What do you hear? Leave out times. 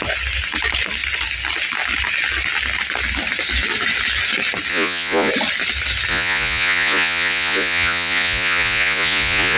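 Heavy rain falling, with a dense patter of drops and water splashing and sloshing.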